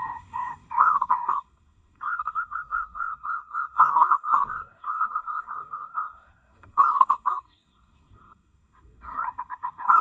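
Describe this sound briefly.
Zebra dove (local perkutut) singing.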